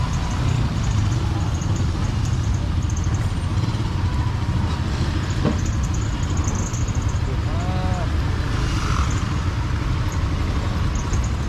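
Busy street-market ambience: a steady hum of passing traffic with scattered voices.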